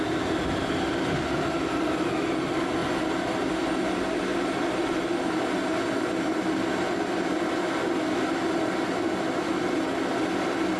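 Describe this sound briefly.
Running noise heard inside a Toyama Chitetsu 0600-type (Portram) low-floor tram moving along its line: a steady rumble of wheels on rail with a hum from the car's running gear.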